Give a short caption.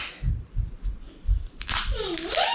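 Fingers picking at the seal of an iPhone 12 Pro Max box.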